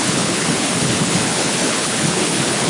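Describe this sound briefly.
Heavy storm rain pouring down, a steady even hiss.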